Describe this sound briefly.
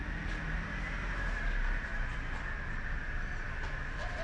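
Outdoor town-street ambience: a steady high-pitched drone over a low rumble.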